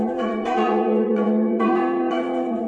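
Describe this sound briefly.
Full peal of three swinging bronze church bells, tuned roughly F♯¹, G♯¹ and C♯² and cast by the Fischer brothers of Trnava, ringing together.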